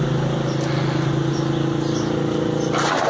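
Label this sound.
motor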